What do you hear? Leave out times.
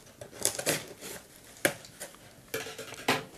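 A blade slitting the packing tape on a cardboard box, in irregular scraping strokes, with cardboard rubbing and a few sharp clicks.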